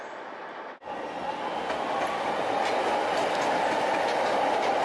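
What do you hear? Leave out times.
Chicago 'L' rapid-transit trains running on elevated track, wheels clacking over the rails.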